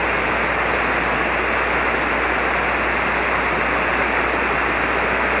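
Steady hiss of static and band noise from a shortwave ham receiver tuned to a 40-metre single-sideband channel, with no station transmitting. It holds an even level throughout, cut off sharply at the top like the receiver's voice passband.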